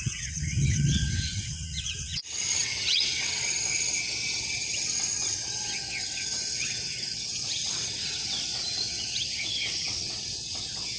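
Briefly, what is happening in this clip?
Steady high chirring of insects, with scattered bird chirps and calls.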